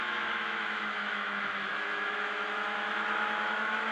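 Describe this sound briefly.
Race motorcycle engine heard from an onboard camera: the revs fall as the bike slows into a long corner, hold lower while it is leaned over.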